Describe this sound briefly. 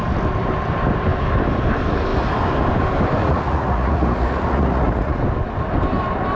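Wind rushing over the microphone.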